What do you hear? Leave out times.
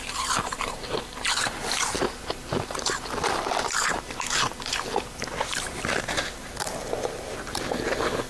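A person biting and chewing powdery chunk ice, with dense, irregular crunching throughout.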